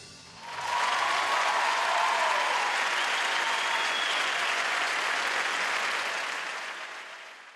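Theatre audience applauding at the end of a dance number, the clapping swelling up within a second and holding steady before fading out over the last two seconds.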